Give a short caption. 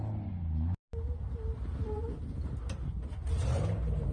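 A lifted Jeep Cherokee XJ's engine revving up and falling back as it climbs a rocky ledge. After a short break, a Jeep Wrangler's engine runs under load on a steep rock climb.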